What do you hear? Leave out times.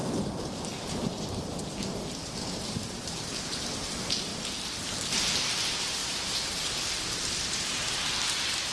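Heavy rain pouring steadily onto wet pavement during a thunderstorm.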